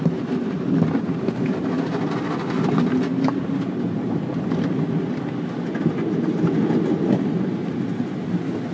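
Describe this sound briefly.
Automatic car wash heard from inside the car: a steady rumble of water and wash machinery against the body and glass, with a few sharp knocks.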